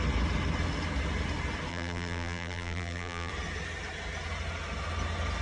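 Mahindra 1640 HST tractor's diesel engine idling steadily, heard from inside the cab: a low, even hum with a wash of noise above it.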